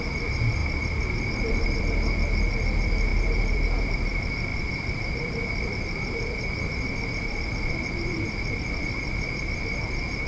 CILAOS Réunion - 20200211 1936-2010 CILAOS
20200211_19H36 À 20H10_CILAOS
CHANTS DES GRILLONS DÉBUT DE NUIT D'ÉTÉ